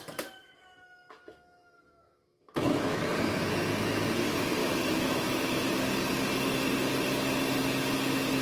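Ninja countertop blender blending chopped carambolas (star fruit) into juice. A few clicks as the lid is fitted, then the motor starts abruptly about two and a half seconds in and runs at a steady speed, loud.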